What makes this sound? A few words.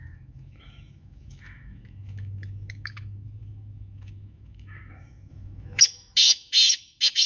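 black francolin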